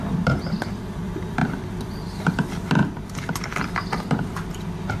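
Light, irregular clicks and taps of a metal spoon and bottles being handled over a small glass mixing bowl, about a dozen small knocks spread over a few seconds.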